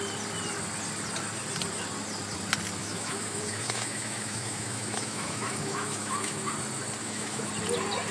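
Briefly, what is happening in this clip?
Steady high chirring of insects such as crickets, with short bird calls now and then.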